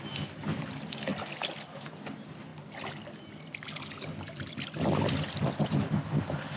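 Water splashing and sloshing as a hooked trout thrashes at the surface and is scooped into a landing net. The sound grows louder and more choppy from about four and a half seconds in.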